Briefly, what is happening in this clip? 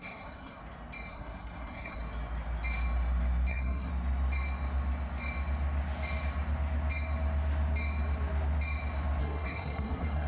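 Metrolink diesel locomotive pulling out and passing close by.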